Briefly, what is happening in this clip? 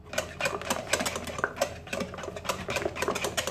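Wire whisk beating cake batter in a glass bowl: fast, rapid clicking of the wires against the glass.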